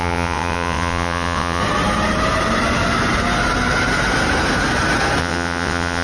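POREBA TRB 135 N CNC lathe's spindle drive spinning the chuck up to speed, toward about 875 rpm. Its whine rises in pitch for about four seconds, then holds steady.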